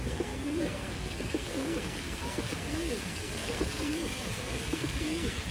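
Feral pigeons cooing close by: a run of low, rolling coos repeated about every half second, over steady background noise.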